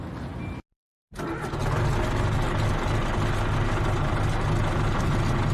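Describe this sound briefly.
A toy tractor running.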